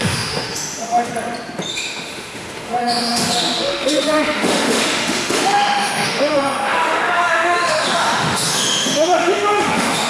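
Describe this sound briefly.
Futsal game in a large hall: players' voices calling out across the court, with the ball's kicks and bounces and short high squeaks of shoes on the court floor, all echoing.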